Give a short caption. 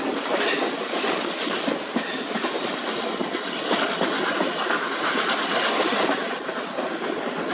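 Railway carriage running along the line: a steady rumble with the wheels clattering over the rail joints.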